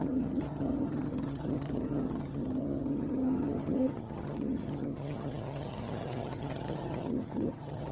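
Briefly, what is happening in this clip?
2014 KTM 300 XC-W two-stroke single-cylinder dirt bike engine revving up and down over and over as the rider works the throttle through tight trail, with the clatter of the bike over rough ground.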